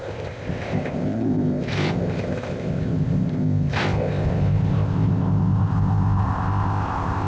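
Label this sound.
car engine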